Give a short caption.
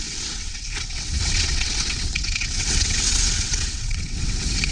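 Skis running on snow.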